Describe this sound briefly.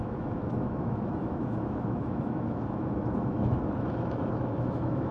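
Steady engine and tyre drone inside a Nissan GT-R R35's cabin while it cruises at freeway speed.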